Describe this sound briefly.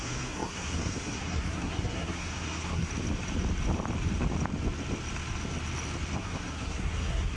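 Motorcycle engine running steadily while riding at cruising speed, with wind buffeting the microphone in irregular gusts.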